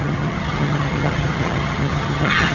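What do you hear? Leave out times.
Steady low hum of a car heard from inside the cabin while it drives slowly.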